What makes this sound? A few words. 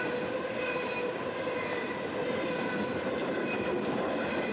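freight train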